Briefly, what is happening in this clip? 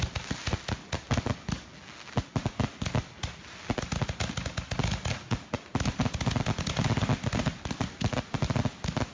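Ground-level consumer fireworks going off.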